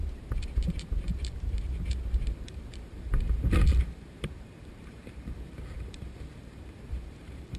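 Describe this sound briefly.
Underwater sound from a GoPro in its waterproof housing as it is lowered to the sea floor: a low rumble of water moving past the housing.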